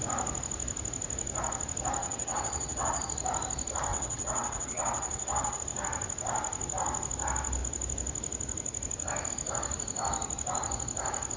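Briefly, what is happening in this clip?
Steady high-pitched drone of insects.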